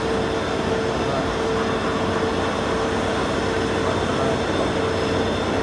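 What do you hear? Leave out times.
CNC lathe drilling a spinning workpiece with a Kennametal HTS drill under flood coolant.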